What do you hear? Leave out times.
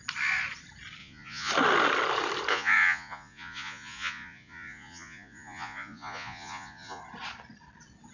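Crows cawing on and off in short separate calls, with other birds calling.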